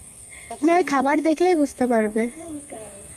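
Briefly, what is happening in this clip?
Mostly speech.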